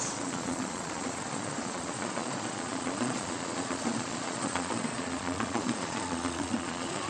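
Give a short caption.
Escalator running under a rider: a steady mechanical rumble with faint irregular clatter from the moving steps.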